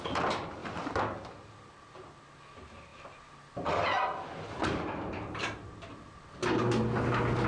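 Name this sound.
clothes dryer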